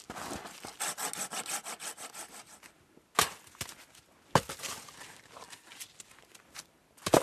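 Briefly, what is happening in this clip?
Dry sticks snapping and knocking against each other, in sharp irregular cracks with rustling between, as wood is broken up and laid down on snow as a bed for a small stove.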